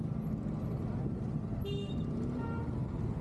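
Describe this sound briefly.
Busy street traffic heard from a moving scooter: a steady engine and road rumble, with frequent short, high-pitched horn toots from the surrounding motorbikes and cars scattered throughout.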